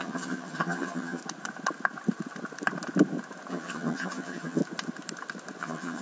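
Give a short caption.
Underwater crackling of small rocks rolling across the sea floor, pushed by the current and tide: a dense, steady patter of tiny clicks with a few sharper ones standing out.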